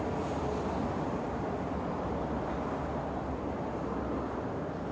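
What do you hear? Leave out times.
Steady road traffic noise from a multi-lane highway, cars passing and their tyres and engines blending into one even rush.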